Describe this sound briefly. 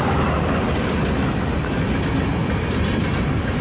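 Loaded covered hopper cars of a freight train rolling past, a steady rumble with the clickety-clack of steel wheels over rail joints.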